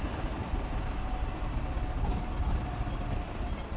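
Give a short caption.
Hong Kong double-decker tram running along its street tracks, heard from inside.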